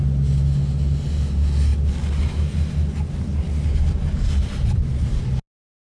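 A steady low hum with faint rubbing as gloved hands wipe a greasy wheel-bearing spacer with a paper towel. The sound cuts off abruptly near the end.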